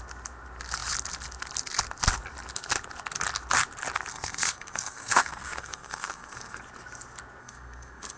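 Foil trading-card pack being torn open and its wrapper crinkled: a dense run of sharp crackling tears lasting about five seconds, then a few faint rustles.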